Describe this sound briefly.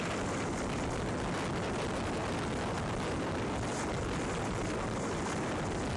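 Steady rush of wind on the microphone with the low noise of a small motorboat underway on open water beneath it.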